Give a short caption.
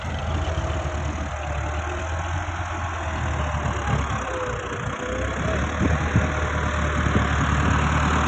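Farm tractor's diesel engine working under load as its front blade pushes soil, the engine note wavering up and down. It grows louder as the tractor comes close.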